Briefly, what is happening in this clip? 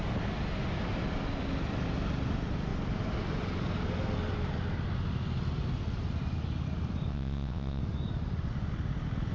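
Steady, loud vehicle rumble: a running engine with road noise, continuing without a break.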